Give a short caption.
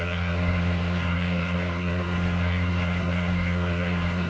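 A hire cruiser's inboard diesel engine running steadily.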